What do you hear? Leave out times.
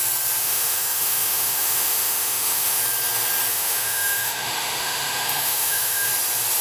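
Work Sharp Ken Onion Edition electric belt sharpener running, its abrasive belt grinding a knife edge with a steady motor hum and a thin whine.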